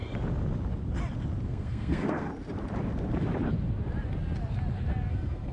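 Strong wind buffeting the microphone of a camera riding on a moving kite buggy, a steady heavy rumble with no let-up. A short laugh at the start.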